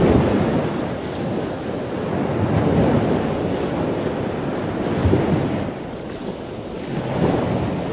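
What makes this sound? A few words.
sea waves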